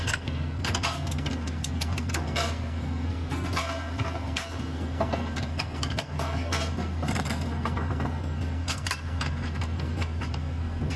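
Irregular metallic clicks and clanks from a steel tractor seat frame being worked by hand at its adjustment lever and slide rails, over a steady low hum.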